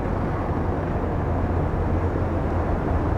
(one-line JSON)
{"title": "Berlin: Vermessungspunkt Friedel- / Pflügerstraße - Klangvermessung Kreuzkölln ::: 19.12.2011 ::: 18:54", "date": "2011-12-19 18:54:00", "latitude": "52.49", "longitude": "13.43", "altitude": "40", "timezone": "Europe/Berlin"}